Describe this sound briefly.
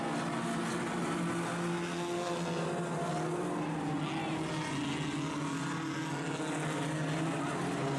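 Several Outlaw Tuner-class race cars running laps on a dirt oval, their engines droning steadily and overlapping, with no break in the engine noise.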